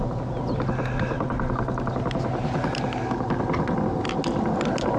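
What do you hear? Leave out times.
Electric trolling motor of 40 lb thrust running steadily, a hum of several level tones, with water lapping at the inflatable boat's hull and scattered light knocks.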